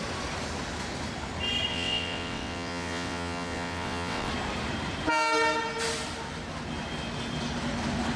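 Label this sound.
diesel locomotive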